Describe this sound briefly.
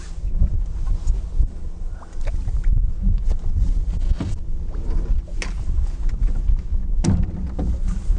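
Wind buffeting the microphone as a heavy, fluctuating rumble, with scattered knocks and clatter of handling aboard a small boat.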